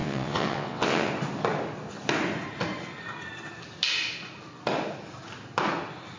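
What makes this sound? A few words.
thud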